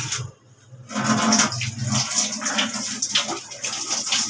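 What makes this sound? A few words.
water tap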